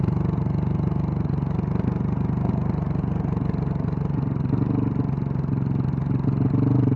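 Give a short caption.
2021 Husqvarna 701 Supermoto's single-cylinder four-stroke engine with a Wings exhaust, ridden at varying throttle.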